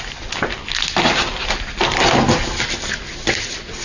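Foil Pokémon booster packs crinkling as they are handled, in a string of short rustles.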